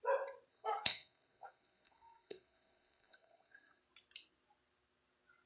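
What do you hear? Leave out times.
Hard plastic parts of a Beyblade Burst top (layer, chassis and driver) clicking and scraping as they are fitted and twisted together, with scattered sharp clicks.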